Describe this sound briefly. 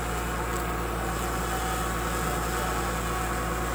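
A machine running with a steady low hum that does not change.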